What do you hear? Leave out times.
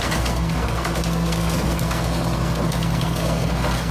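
Rear-loader garbage truck's engine running steadily, with scattered knocks and clatter of wooden panels and branches being thrown into the rear hopper.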